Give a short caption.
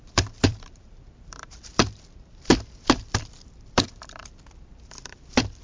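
Pileated woodpecker striking the trail camera with its bill: loud, irregular sharp knocks, single and in quick pairs.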